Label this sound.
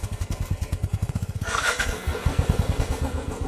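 engine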